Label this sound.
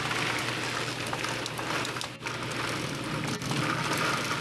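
rain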